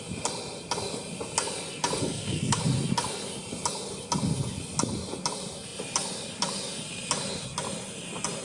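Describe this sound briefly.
Small narrow gauge steam tank locomotive working slowly under load.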